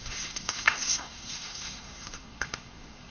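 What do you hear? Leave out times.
Printed paper handout pages being leafed through: a series of short paper rustles and swishes, with a few light taps in between.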